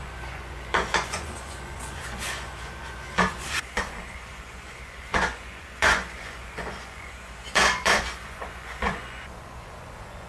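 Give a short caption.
Stainless steel mixing bowl knocking and clanking on a wooden table as pizza dough is mixed and kneaded by hand in it. The knocks are sharp and irregular.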